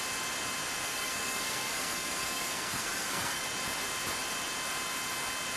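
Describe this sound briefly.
Electric motor of a foam RC jet plane running at steady throttle, heard from a camera mounted on the plane: a steady whine over rushing airflow, with a few short low thumps of wind buffeting the microphone.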